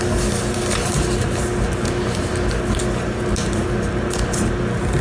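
Origami paper being folded and pressed flat by hand on a table: faint scattered rustles and light ticks of creasing, over a low steady hum.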